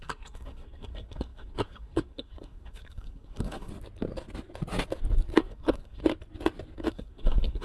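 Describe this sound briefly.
Close-miked chewing of food.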